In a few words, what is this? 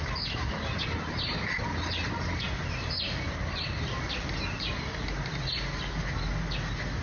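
bird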